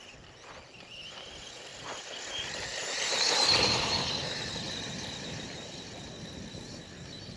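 HBX Destroyer 1/16 RC truck's small electric motor whining as it is driven, the whine climbing slightly in pitch and swelling to its loudest about three and a half seconds in before easing off, with a rush of noise rising and falling with it.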